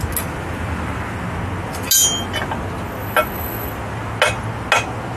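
Four sharp metallic clinks a second or so apart, of a tool and bolt hardware knocking against metal while a crash bar mounting bolt is worked in by hand, over a steady low hum.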